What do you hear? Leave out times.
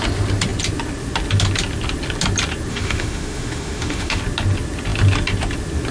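Typing on a computer keyboard: a run of quick, irregular key clicks, quieter than the voice around it.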